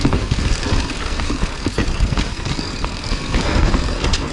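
Mountain bike riding down a dirt trail: a steady rumble with frequent knocks and rattles from the bike over the ground.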